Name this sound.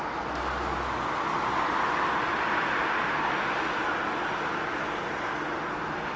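jet airliner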